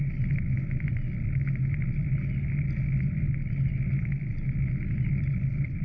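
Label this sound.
wind noise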